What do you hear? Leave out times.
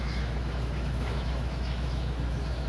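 Birds chirping in short scattered calls over a steady low rumble.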